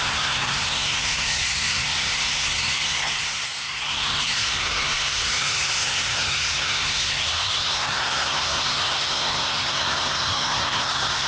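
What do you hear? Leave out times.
Multiplaz 3500 plasma torch running with a steady, loud, jet-like hiss as it heats a cast-iron casting for brazing with brass rod, over a low steady hum.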